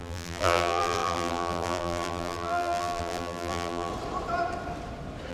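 Sumo arena crowd, quiet at first, breaks into loud cheering and shouting about half a second in as the wrestlers charge, and keeps it up through the bout. A single sharp crack comes near the end.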